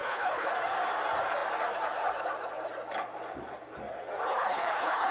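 Sitcom studio audience laughing, in two waves with a short lull about three and a half seconds in.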